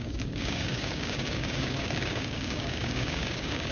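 Heavy rain falling on a car's roof and windscreen, heard from inside the cabin, over a steady hiss and low rumble of tyres on a wet road.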